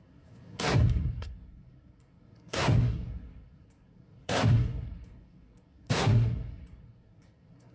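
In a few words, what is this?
gunshot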